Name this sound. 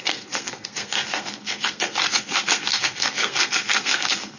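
pepper mill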